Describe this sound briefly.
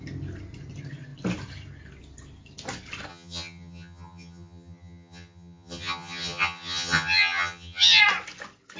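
Kitten meowing over and over while being washed in a basin of water.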